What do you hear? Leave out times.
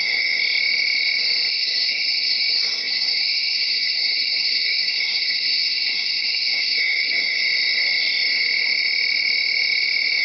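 Steady chorus of singing insects: several high, even pitches layered together.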